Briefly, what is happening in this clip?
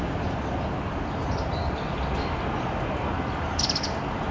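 Small birds chirping now and then over a steady outdoor background hum.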